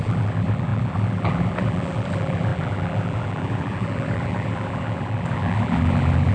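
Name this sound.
truck engine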